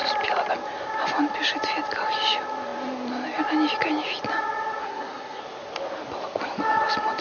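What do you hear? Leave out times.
Russian hounds giving tongue on a hare's trail, heard at a distance as a series of long, drawn-out howling notes, one after another.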